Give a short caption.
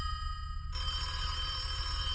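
Payphone bell ringing.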